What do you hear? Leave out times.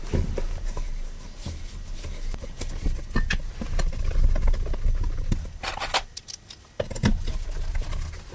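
Screws being turned in by hand with a long screwdriver through an aluminum angle rail into plywood.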